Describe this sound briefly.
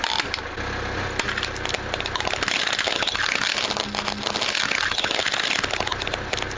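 A car engine running while the tyres roll over and crush objects, with crackling and crunching. The sound cuts abruptly between takes several times.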